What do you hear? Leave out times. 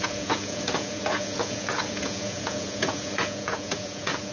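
Chopped garlic frying in olive oil in a small pan, a steady sizzle broken by many irregular clicks and pops as a metal skimmer stirs and scrapes it; the garlic is being browned to golden without burning. A faint steady hum runs underneath.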